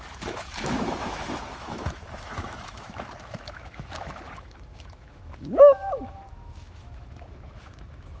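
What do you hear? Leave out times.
Beagles splashing and paddling in shallow pond water, the splashing coming and going in bursts.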